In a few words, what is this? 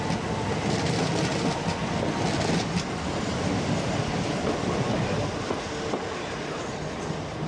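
electric train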